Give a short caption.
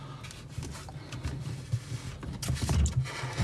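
Rubbing and scraping of a new water filter cartridge being handled and fitted into its plastic housing: a quick series of short strokes.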